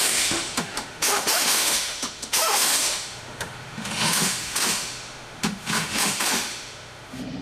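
Cordless impact wrench run in about five short bursts of a second or so each, rattling as it works fasteners on a car's front end.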